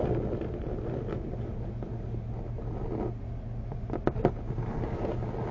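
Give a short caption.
Slow, continuous scratching with the fingers on the sides of a brown corrugated cardboard packing box.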